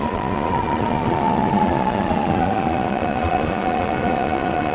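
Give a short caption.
Electric multiple-unit commuter train of Seoul Metropolitan Subway Line 1 pulling into the station.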